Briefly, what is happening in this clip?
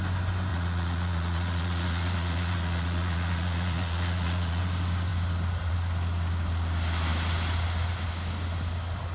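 Engine of corn-harvest machinery running at a steady speed, a low drone.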